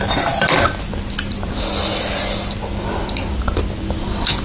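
Eating soup with a spoon: the spoon clinks against the glass bowl twice in the first second, followed by a soft sip and quiet chewing, with a few small ticks near the end.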